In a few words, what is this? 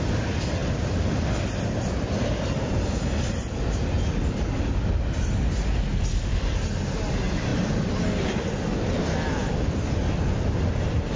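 freight train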